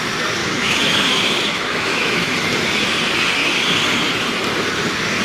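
Several slot cars racing laps, their small electric motors whining steadily, the high whine swelling and fading every couple of seconds as the cars come round past the microphone.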